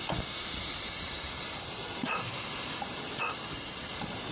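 Compressed air hissing into the high clutch of a 1964 Powerglide automatic transmission during an air pressure check. Four short knocks come as the clutch piston moves back and forth under low air pressure, a sign that the high clutch piston works.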